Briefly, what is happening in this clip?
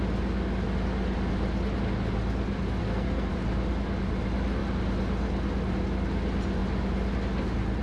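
Diesel engine of the small Kö 5049 shunting locomotive running steadily while the loco rolls slowly along the track. It is heard close up from the locomotive's body as a loud, even low drone with a steady hum.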